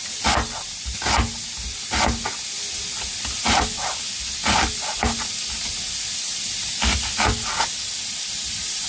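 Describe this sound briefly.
Chef's knife chopping leeks on a wooden cutting board: sharp knocks of the blade hitting the board at an irregular pace.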